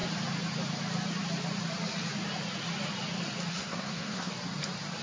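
Steady background noise: a low hum under a constant hiss, with a few faint clicks about two and four seconds in.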